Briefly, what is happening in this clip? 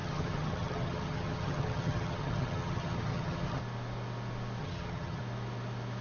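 Steady low electrical hum with an even hiss and a faint steady high tone, from running bench test equipment and the receiver under test.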